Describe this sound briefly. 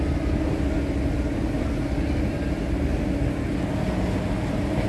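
Steady low rumble with a constant hum, the background noise of a large airport terminal hall.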